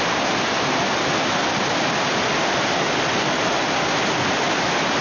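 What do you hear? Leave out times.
A rocky mountain stream rushing and splashing over boulders: a steady, even roar of fast-flowing water.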